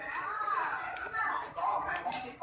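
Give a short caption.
Indistinct voices talking.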